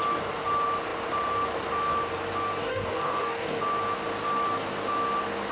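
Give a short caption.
A warning beeper sounding at an even, rapid rhythm over the steady running of a truck engine driving a truck-mounted loader crane, with a steady hum underneath.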